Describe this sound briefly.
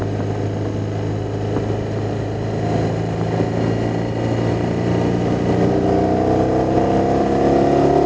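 BMW R 1200 GS boxer-twin engine running while the motorcycle is under way, with wind and road noise.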